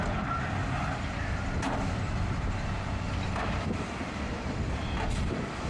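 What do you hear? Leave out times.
Diesel engines of a wheel loader and a dump truck running steadily under load as dirt and rock are pushed and tipped.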